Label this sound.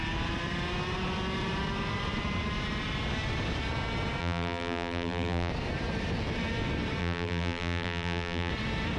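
kart engine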